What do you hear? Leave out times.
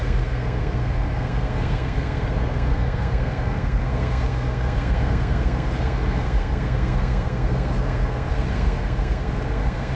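Road and engine noise inside a moving car at road speed, a dense rush over a steady low drone.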